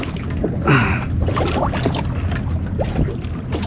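Low, steady hum of a boat's motor, with light water sounds and scattered small clicks. A short falling murmur, like a brief voiced sound, comes about a second in.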